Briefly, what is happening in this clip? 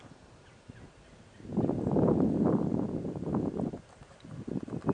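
Wind buffeting the camera microphone outdoors, in rough gusts.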